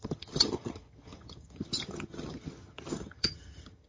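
Hands rummaging inside a leather handbag: irregular rustling with small clicks and knocks as the items inside are moved about and a tube of hand cream is drawn out.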